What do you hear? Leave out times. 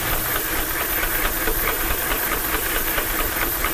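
Sewing machine running steadily, stitching a seam that joins a skirt to a bodice.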